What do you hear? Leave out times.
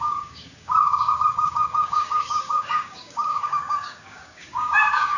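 Zebra dove (perkutut) cooing: short phrases of staccato coos.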